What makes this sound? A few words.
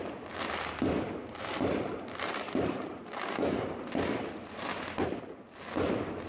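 fireworks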